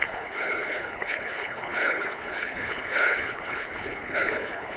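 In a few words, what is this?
breathing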